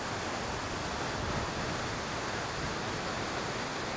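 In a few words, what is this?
waterfall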